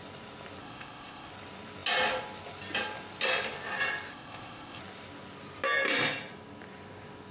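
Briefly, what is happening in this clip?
Stainless steel lid being set onto a steel cooking pan: a handful of short metallic clanks and clatters.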